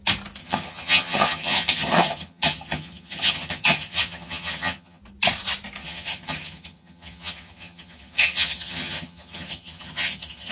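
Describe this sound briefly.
Hand cutters snipping through chicken wire.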